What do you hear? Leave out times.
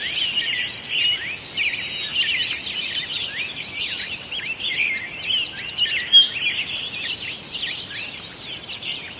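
A dense chorus of small birds chirping and twittering, with three louder sharp calls standing out.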